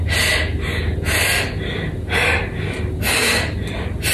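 A woman's heavy breathing while exercising: faint, rhythmic breaths about one a second, five in all, over a steady low hum.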